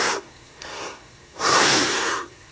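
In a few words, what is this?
breath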